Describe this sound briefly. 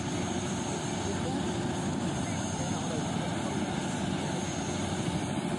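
Helicopter running on the ground close by: a loud, steady engine-and-rotor noise with a thin high whine over it.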